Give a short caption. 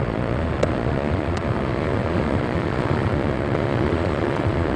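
Water rushing and splashing along a tugboat's bow as it pushes through the water, over the low steady drone of the tug's engine. A few brief sharp clicks break in.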